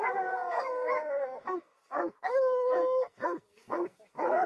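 A pack of hunting hounds baying at a downed deer. It opens with one long, falling howl with other dogs' voices overlapping, then a run of short bays and one long steady howl in the middle.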